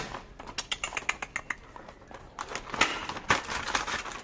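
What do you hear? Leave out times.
Cardboard toy box being handled and opened: irregular rustling, scraping and tapping of the packaging.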